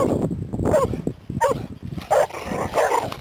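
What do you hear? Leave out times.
Kuvasz dogs play-fighting.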